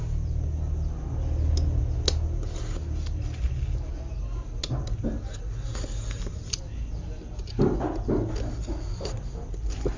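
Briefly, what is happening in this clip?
Unboxing a smartphone's retail box: a utility knife slitting the box's wrapping and the plastic being torn off.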